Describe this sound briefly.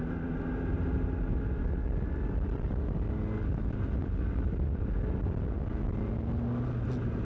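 Formula Renault 2.0 single-seater's two-litre four-cylinder engine at racing speed, heard onboard: its pitch climbs through the gears, breaks at each shift and drops when the car slows, over a steady rush of road and wind noise.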